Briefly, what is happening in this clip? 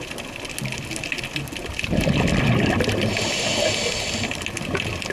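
Scuba diver breathing through a regulator underwater: a short hiss as each breath is drawn.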